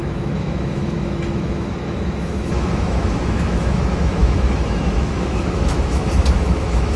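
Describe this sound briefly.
Airbus A319 cabin noise while the jet taxis after landing: a steady low rumble of engines and rolling wheels with a constant hum, heard inside the cabin.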